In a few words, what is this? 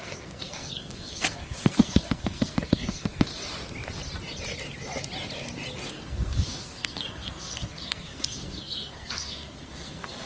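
dog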